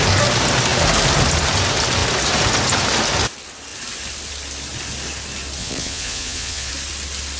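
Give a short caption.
Very heavy rain pouring down, a dense steady hiss with a low rumble underneath.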